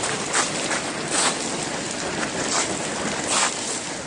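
Steady rush of rain and running storm water over hail-covered ground, with a few short crunches as boots step on the hailstones.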